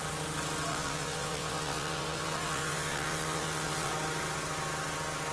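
Engine-driven inflator fan running steadily, a constant small-engine hum over a rush of air, as it blows cold air into a hot-air balloon envelope during cold inflation.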